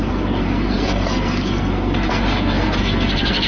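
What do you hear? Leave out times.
A knife slicing raw chicken breast on a wooden chopping board, with a few sharp taps as the blade meets the wood. Birds chirp over a steady low background noise.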